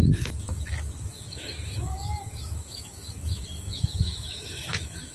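A low rumbling noise on the microphone stops under half a second in. After it comes faint open-air ambience with scattered small bird chirps and a couple of single clicks.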